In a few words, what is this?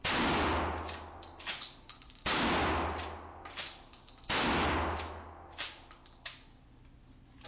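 shotgun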